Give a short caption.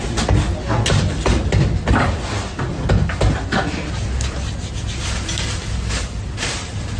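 Hands pressing and stretching pide dough on a floured wooden worktable.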